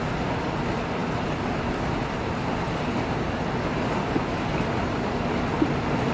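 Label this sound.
background noise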